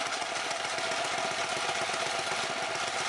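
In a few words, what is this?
small engine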